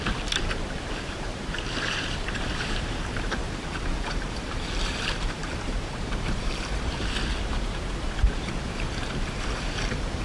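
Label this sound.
kayak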